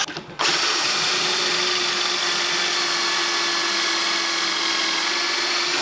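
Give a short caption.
DeWalt cordless drill driving a pocket-hole bit through a wooden board held in a pocket-hole jig.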